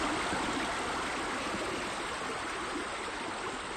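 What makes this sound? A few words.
running water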